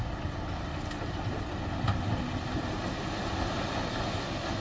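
Diesel dump truck running steadily while its raised tipper bed empties a load of soil and rock, a dense low rumble of engine and sliding earth, with a brief knock about two seconds in.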